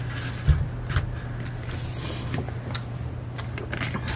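Photocards and paper inserts being handled and laid down: light taps and clicks, with a brief sliding rustle about two seconds in and another near the end.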